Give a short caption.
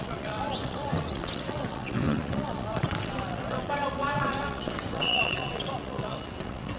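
Footballers shouting and calling to each other across the pitch, with occasional thuds of the ball being kicked.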